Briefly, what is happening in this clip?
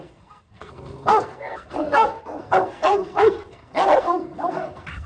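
Rottweiler barking over and over.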